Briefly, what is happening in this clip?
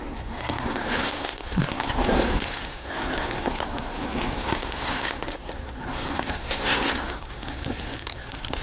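Dry fallen leaves and dead ferns rustling and crinkling underfoot, with many small crackles and snaps of twigs as someone shifts and steps through the undergrowth.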